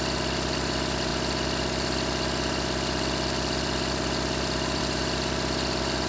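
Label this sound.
generator engine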